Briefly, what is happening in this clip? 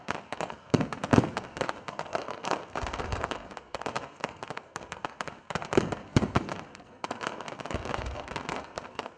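Aerial fireworks.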